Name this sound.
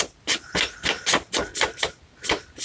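ink pad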